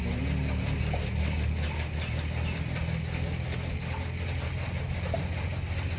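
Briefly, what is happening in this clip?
An engine running steadily at idle, a low even drone.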